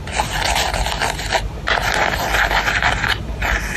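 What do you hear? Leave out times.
A clear plastic tool scraping into the pans of a pressed-eyeshadow palette, crumbling the powder.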